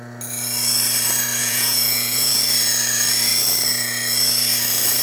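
Steel spindle gouge ground freehand on the CBN wheel of a low-speed bench grinder, grinding away the heel of the bevel. A steady hiss of steel on the wheel sets in about half a second in and wavers as the tool is moved, over the steady hum of the grinder motor.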